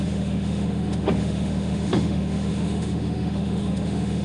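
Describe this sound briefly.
1992 Jeep Cherokee XJ's 4.0-litre inline-six idling steadily at one pitch, heard inside the cab through a 2.5-inch straight pipe from the catalytic converter back, with no muffler.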